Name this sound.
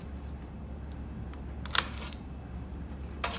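lighter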